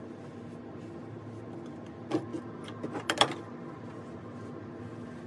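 A few short knocks and clicks of hand tools being handled on a worktable: one about two and a half seconds in, then a quick cluster about a second later, the last the loudest.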